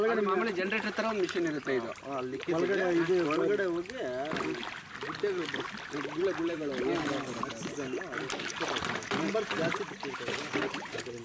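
People talking over the splash of paddlewheel aerators churning pond water, with a sharp click about eight seconds in.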